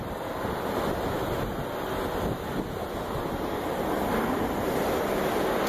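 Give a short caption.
Wind rushing over the phone's microphone, a steady rushing noise.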